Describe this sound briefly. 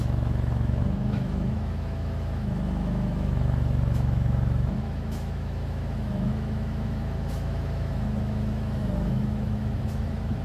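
Kanga mini loader's engine running steadily while the machine drives and works, its low pitch shifting up and down with load and throttle. Short sharp clicks are scattered throughout.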